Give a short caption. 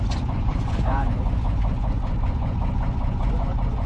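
Outrigger fishing boat's engine running steadily at low speed, a constant low drone.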